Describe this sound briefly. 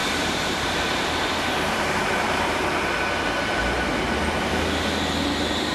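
GWR Hitachi Class 800 train moving slowly along the platform road: a steady rumble of wheels on rails.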